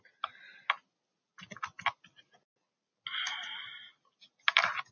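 Computer keyboard being typed on: short clusters of key clicks come unevenly, with a brief noisier stretch a little past halfway.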